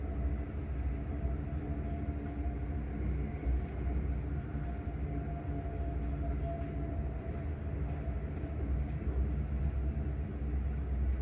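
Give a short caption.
ScotRail Class 385 electric multiple unit on the move, heard from inside the carriage.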